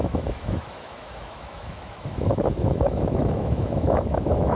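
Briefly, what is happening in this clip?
Wind buffeting the microphone in uneven gusts that swell and die back, a loud, low-heavy rushing with no steady pitch.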